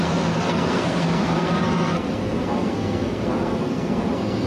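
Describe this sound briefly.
Berlin S-Bahn class 480 electric train braking along the platform.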